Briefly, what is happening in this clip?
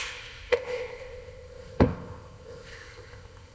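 Hands handling plastic ignition coils and connectors in a car engine bay.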